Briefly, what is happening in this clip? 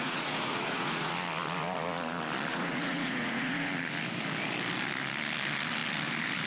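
Four-stroke motocross motorcycles racing past on a grass track, their engines revving up and down repeatedly as they accelerate and shift. The engine noise is loud and continuous.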